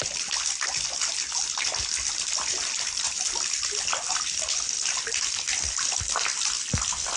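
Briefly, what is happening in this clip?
Water falling from the grotto's rock ledge and splashing into the pool below: a steady patter and splash with many separate drops.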